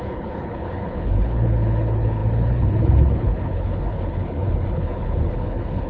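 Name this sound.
car engine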